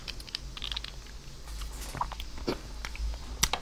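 Close-miked chewing of soft, jelly-like beef bone marrow: scattered wet mouth clicks and smacks, with a sharper click near the end.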